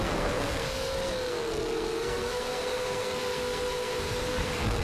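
FPV quadcopter's electric motors and propellers whining at a steady high pitch, heard loud through the onboard camera with a hiss of rushing air. The pitch dips slightly about two seconds in, then holds steady.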